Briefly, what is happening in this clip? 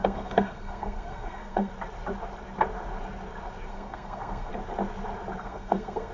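A 49er skiff's hull rushing through water at speed, with water splashing and slapping against it and many small clicks and knocks. A few louder thumps stand out, as the hull hits waves.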